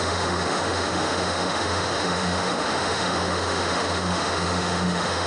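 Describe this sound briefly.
Yamaha 70 hp outboard motor running steadily under way, a low even drone over the rushing hiss of the boat's wake and water along the hull.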